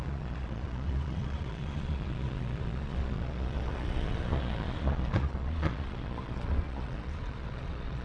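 Outdoor street ambience: a steady low rumble, with two sharp clicks about five seconds in.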